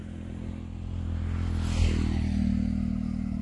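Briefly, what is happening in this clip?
A motor vehicle passing along the road.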